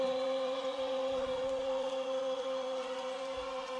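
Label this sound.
commentator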